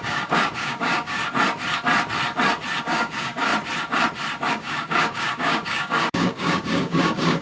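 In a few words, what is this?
hand saw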